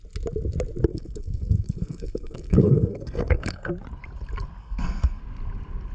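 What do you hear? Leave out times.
Sea water sloshing, splashing and gurgling around a camera going in and out of choppy waves, muffled when under the surface, with many irregular splashes and knocks.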